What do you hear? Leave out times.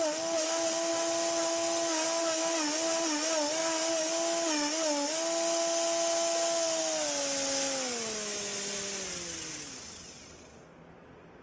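Small RC helicopter's electric drive train, a Walkera V120D02, spinning the tail rotor under test with a steady whine and high hiss. The pitch dips and wobbles again and again as the speed changes.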